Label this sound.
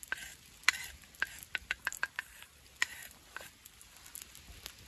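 sizzling oil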